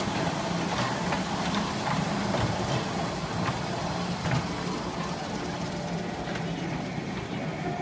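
Miniature kiddie train ride rolling past on its narrow track: a steady low hum with scattered short clicks.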